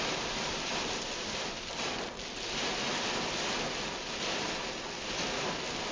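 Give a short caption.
Very heavy rain pelting a car, heard from inside the cabin as a dense, steady hiss.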